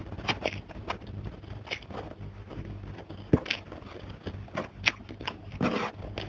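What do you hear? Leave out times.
Close-miked mouth sounds of a person eating rice and fried pomfret by hand: chewing, wet lip smacks and small crunches in an irregular stream of sharp clicks.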